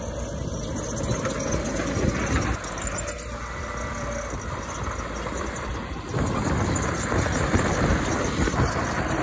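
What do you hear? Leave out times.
Diesel engines of earthmoving machinery, a dump truck and a mini bulldozer, running steadily.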